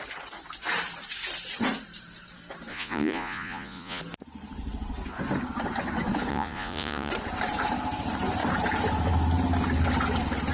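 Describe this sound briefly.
Water thrown from a mug splashing onto the tractor and the wet concrete, four or five separate splashes.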